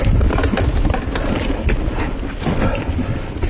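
Mountain bike clattering over rocky singletrack: irregular sharp knocks and clicks from tyres, chain and frame striking rocks, over a low rumble.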